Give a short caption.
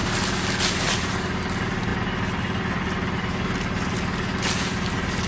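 A steady low mechanical hum with a few short clicks.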